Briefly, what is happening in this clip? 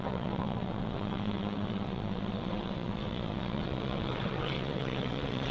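De Havilland Tiger Moth biplane flying overhead.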